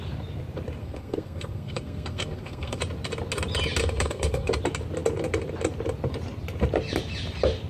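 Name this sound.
ceiling fan housing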